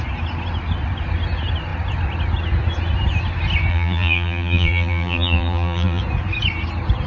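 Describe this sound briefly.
Small songbirds chirping and twittering in quick, repeated short notes throughout, over a steady low rumble.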